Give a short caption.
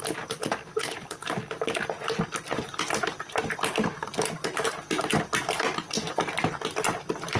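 Wooden spoon fast-stirring thick tapioca batter in a plastic bucket, a rapid, irregular clacking of spoon against the bucket's sides.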